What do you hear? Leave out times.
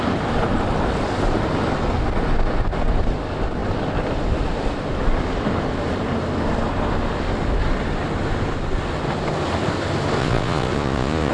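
Outboard-powered center-console boats running fast past the microphone.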